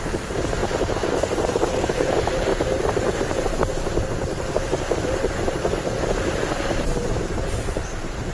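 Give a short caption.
Steady ride noise inside a moving road vehicle on wet roads: tyre and engine noise with a faint wavering whine.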